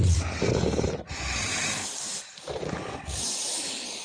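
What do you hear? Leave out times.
Cane Corso growling in play while mouthing a person's sleeved arm and hand, not in aggression.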